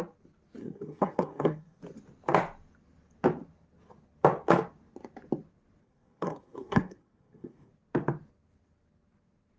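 Hard plastic clacking and knocking as a fridge water dispenser's tank is lifted out of its plastic base stand and set back in. There are about a dozen sharp knocks, irregularly spaced, stopping about two thirds of the way through.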